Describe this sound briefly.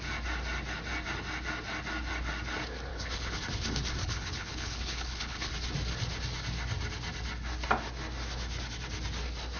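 A pad rubbing back and forth over the finished oak arm of a rocking chair, scrubbing off old grease and grime: a steady, scratchy rubbing of quick strokes that grows a little louder in two stretches.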